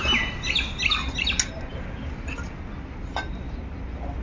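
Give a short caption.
Stainless steel plate and ladle clinking as food is served.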